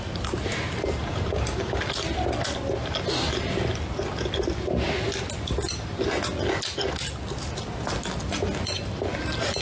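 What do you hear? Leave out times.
Close-up eating sounds: chopsticks clicking irregularly against the bowl, with chewing of stir-fried green chillies and cured pork.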